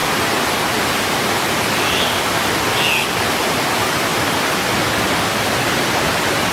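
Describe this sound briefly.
Steady, even rushing noise with no rhythm or pitch.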